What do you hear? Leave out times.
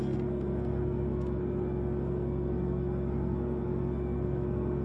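John Deere tractor's diesel engine running at a steady drone, with an even hum.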